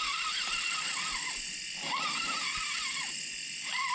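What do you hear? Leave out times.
Frogs calling.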